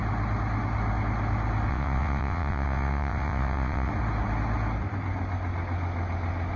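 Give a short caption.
Challenger 85C tractor's diesel engine running as it pulls up beside a dump truck.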